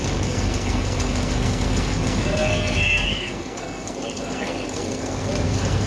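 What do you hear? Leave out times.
City bus interior noise.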